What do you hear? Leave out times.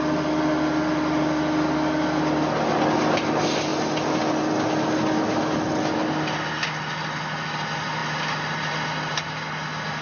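Converted Agrifac ZA-215 beet harvester running steadily, its engine drone under the busy clicking and clattering of a Ferrari Futura Twin 12-row automatic transplanter feeding seedlings into the soil.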